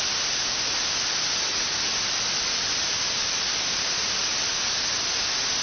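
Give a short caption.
Nuri (KSLV-II) third-stage 7-tonne kerosene–liquid-oxygen rocket engine firing at steady thrust in a long-duration hot-fire test: a loud, unbroken, even hiss of exhaust noise, sharpest at the high end, that never changes.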